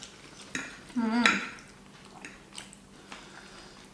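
Metal fork clinking and scraping against a ceramic plate while twirling linguine, in scattered small clicks. About a second in comes a brief, louder wavering pitched sound.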